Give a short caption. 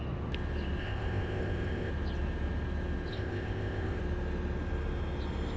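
Harbour ambience at a ferry quay: a steady low mechanical hum from docked ferries and port machinery.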